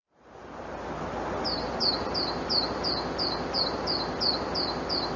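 A short, high chirp falling in pitch, repeated evenly about three times a second, over a steady hiss that fades in at the start.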